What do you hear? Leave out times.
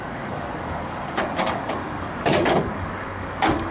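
Hood latch of a 1972 Chevrolet Camaro being worked by hand through the grille and the steel hood popped up: a few metal clunks and clicks over steady background noise.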